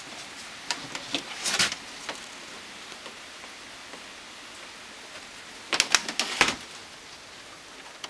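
Scattered clicks and knocks of handling as a mains plug is pushed into a power strip, with a louder cluster of clatter about five and a half seconds in, over a steady low hiss.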